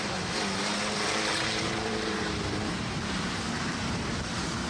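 Engines of several classic saloon stock cars running at low revs as they circle the track, a steady drone whose pitch drifts slightly and eases off about three seconds in.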